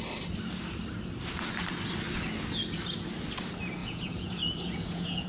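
Lakeside ambience: a steady low hum with a few birds chirping briefly in the middle, and a short swish just under half a second in.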